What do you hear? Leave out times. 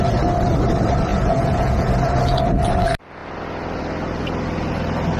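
Outboard motor of a MacGregor 26X running steadily under way, a constant drone with a held tone, over wind and water rushing past the hull.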